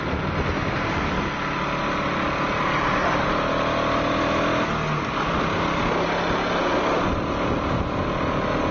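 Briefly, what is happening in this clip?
Motorcycle engine running steadily while riding along a road, with wind rushing over the helmet-mounted camera's microphone.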